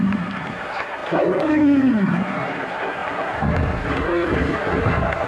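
A man's voice through a microphone giving three long, drawn-out calls that fall in pitch, about two seconds apart, over crowd applause.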